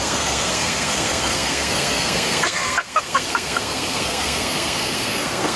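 Steady rushing of a river's white water through a rocky gorge. About halfway through, the rushing dips for a moment and a few short high-pitched sounds come through.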